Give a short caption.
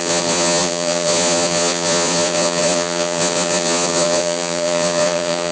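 Extrusion coating and laminating line running: a steady whirring machine noise with a constant mid-pitched whine.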